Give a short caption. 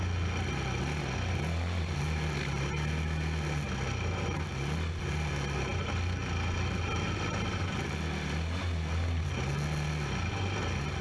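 Race quad's engine running hard on a trail, heard from on board, its revs rising and falling with the throttle.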